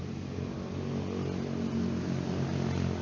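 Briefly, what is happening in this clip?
A small engine running steadily at a constant pitch.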